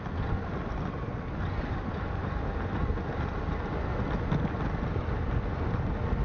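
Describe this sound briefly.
Small single-cylinder four-stroke motorcycle engine running steadily while riding along a dirt track, with wind buffeting the microphone.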